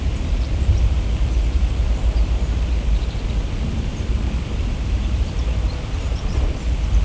Niévroz, High Voltage Pylons
and a few flies around.
Niévroz, France